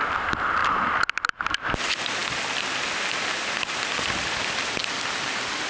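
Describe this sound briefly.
Hurricane rain falling steadily as an even hiss.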